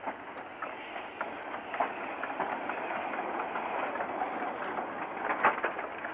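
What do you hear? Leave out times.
750 mm narrow-gauge train rolling past.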